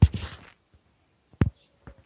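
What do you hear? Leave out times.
Steel bayonet handled and set down on a metal workbench.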